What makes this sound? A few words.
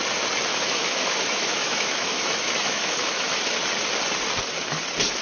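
mortar and pestle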